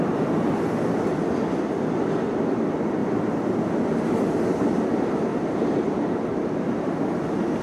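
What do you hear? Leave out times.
R32 subway train of stainless-steel cars rolling steadily past along the platform in an underground station, a continuous rumble of wheels on rail that gradually gets quieter.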